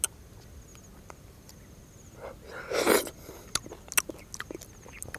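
Mangosteen being pulled apart and eaten close to the microphone: small sharp clicks and wet mouth and fruit sounds, with one louder noisy burst about three seconds in.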